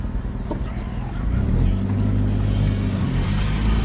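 Vehicle engine and road noise heard from inside the cabin while driving, a steady low hum that grows louder about one and a half seconds in as the vehicle speeds up.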